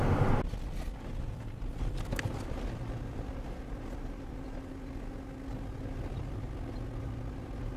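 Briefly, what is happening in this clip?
Road and engine noise heard from inside a moving car, with scattered sharp ticks.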